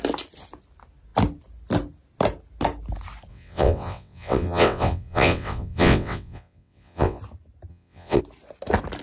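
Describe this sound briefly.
Thick white fluffy slime being pressed and squeezed by hand, giving an irregular run of sticky pops, clicks and squelches, with a few brief pauses.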